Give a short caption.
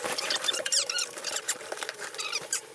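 Large cardboard box being torn and pulled open by hand: a dense run of crackles, scrapes and rips of cardboard and packing tape.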